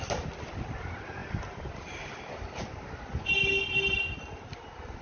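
A vehicle horn honks twice in quick succession about three and a half seconds in, the loudest sound. Under it, clicks and scraping of a utility knife cutting packing tape on a cardboard box.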